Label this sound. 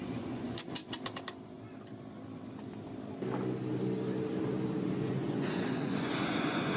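hammering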